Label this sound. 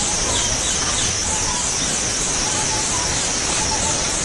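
insects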